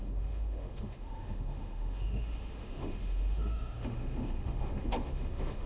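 Vehicle engine rumbling low as it crawls slowly over a rough trail, heard from inside the cab, with a few sharp knocks and creaks, two of them near the end.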